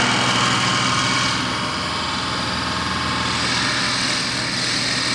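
Wood lathe running slowly while a 10 mm drill bit in a tailstock Jacob's chuck is advanced into the spinning wooden lid. The sound is a steady motor hum with a hiss over it.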